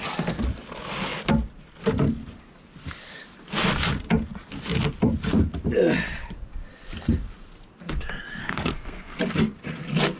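Irregular knocks, taps and rustling of a catfish and gear being handled in a boat.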